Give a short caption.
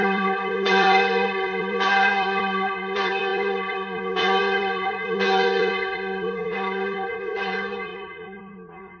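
Church bells ringing.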